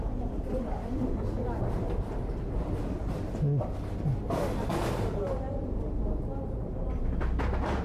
Olsztyn, Polska - Supermarket
Doing shopping at housing estate supermarket.
Polska, European Union, 1 March 2013, 15:14